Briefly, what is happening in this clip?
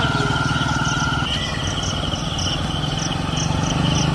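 Hero Splendor Plus's small single-cylinder four-stroke engine running steadily at a distance as the motorcycle rides off down the path and comes back.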